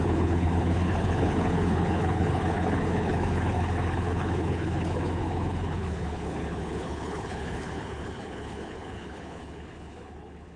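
A steady low engine drone that fades out over the last several seconds.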